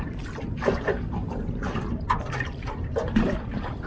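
Small waves lapping and slapping irregularly against a small boat's hull.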